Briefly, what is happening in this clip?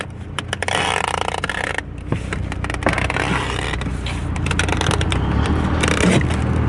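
Packing tape being pulled off the roll and pressed down, in several irregular rasping, crackling pulls, over a low steady hum.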